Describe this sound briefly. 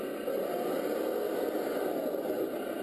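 Simulated engine sound of an RC scale Land Rover Defender D90 truck, rising and falling in pitch with the throttle as it drives.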